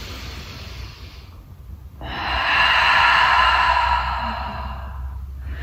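A woman's deep cleansing breath: a faint inhale through the nose, then about two seconds in a long, louder exhale through the open mouth that tapers off over about three seconds.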